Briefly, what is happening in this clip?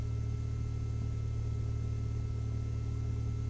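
The fuel-injected, four-cylinder Lycoming IO-360-A1A engine of a 1967 Mooney M-20F running steadily at low power while it warms up before the run-up. Inside the cabin it is heard as an even, low drone.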